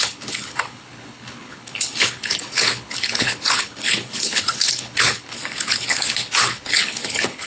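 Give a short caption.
Slime being squeezed and pressed by hand.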